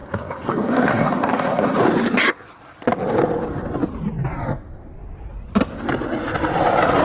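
Skateboard wheels rolling over concrete ditch banks, swelling and fading as the skater rides down, with sharp clacks of the board striking the concrete. The rolling breaks off abruptly twice as separate runs follow one another.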